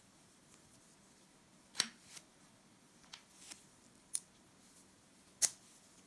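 Tiny building-block parts clicking as they are pressed and snapped together by hand: a few short sharp clicks, the loudest about one and a half seconds in and near the end, with fainter ticks between.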